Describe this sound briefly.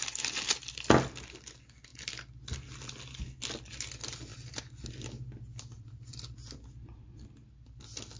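Plastic packaging crinkling and being torn open by hand, in irregular bursts with short pauses.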